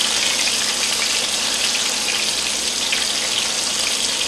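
Battered shrimp frying in hot oil in a skillet: a steady sizzle with light crackling.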